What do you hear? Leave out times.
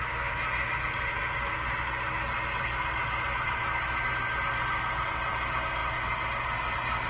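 HO-scale model diesel locomotives running steadily, a constant engine-like drone with a steady whine.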